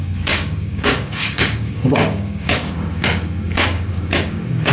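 Sharp taps on a forearm, evenly spaced at about two a second, made to draw a susuk charm needle out from under the skin.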